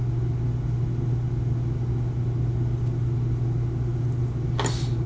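Steady low hum, with two short sharp clicks near the end as a sculpting tool is put down on the work surface.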